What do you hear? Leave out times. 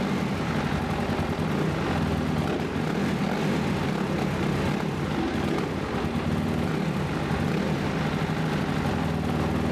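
Honda CRF250R four-stroke single-cylinder dirt bike being started: a few short sputters and pops.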